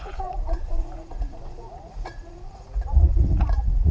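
Indistinct background chatter of hiking companions while walking through tall grass, with a few light clicks. From about three seconds in, a louder low rumble comes onto the microphone.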